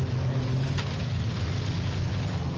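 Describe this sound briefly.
A pack of enduro race cars running laps, several engines revving up and falling back as they pass, loud throughout.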